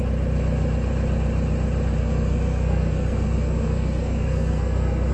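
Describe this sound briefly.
SKG940A crawler drilling rig's engine running steadily at idle, an even low hum.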